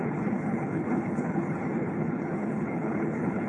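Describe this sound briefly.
Steady in-cabin noise of a Boeing 777-300ER on approach to landing: the rush of airflow and the low drone of its GE90 engines, with a few faint steady tones over it.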